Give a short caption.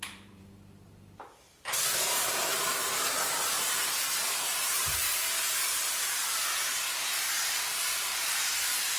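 Kärcher SC 1020 steam cleaner: two sharp clicks of the hand nozzle being handled.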